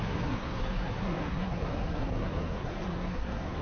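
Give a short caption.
Water-damage drying equipment, air movers and dehumidifiers, running steadily: an even fan rush over a low hum.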